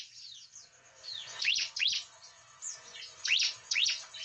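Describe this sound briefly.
Bar-winged prinia (ciblek) singing vigorously.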